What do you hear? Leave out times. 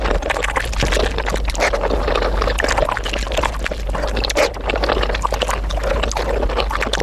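Mukbang eating sounds of palak paneer and rice played back sped up: a dense, continuous run of fast wet chewing and mouth smacks, with fingers squelching through the gravy-soaked rice.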